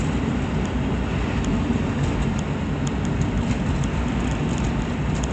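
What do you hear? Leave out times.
Ford Explorer heard from inside the cabin while driving: a steady low rumble of engine and road noise.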